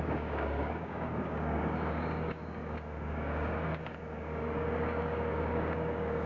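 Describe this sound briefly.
A machine's engine running steadily.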